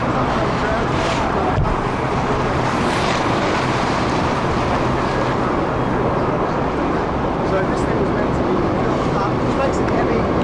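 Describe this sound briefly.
Wind and choppy harbour water on the open deck of a tall ship under way, over the steady low hum of the ship's engine, with indistinct voices in the background.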